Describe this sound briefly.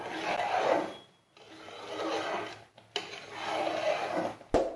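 Steel spoon scraping and stirring thick, sticky wheat halwa around a pressure-cooker pot in long strokes with short pauses, as the mixture cooks down to a thick consistency.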